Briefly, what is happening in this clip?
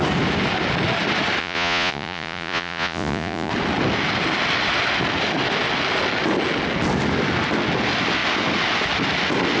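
Aerial fireworks display heard from a distance: a steady rumbling wash of noise from the shells and their echoes, with a few faint bangs of shells bursting.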